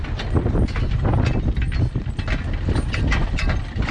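A team of draft horses walking in harness, pulling a fore cart over snow: a steady rattling of irregular clanks and clicks from the cart and harness over a continuous low rumble.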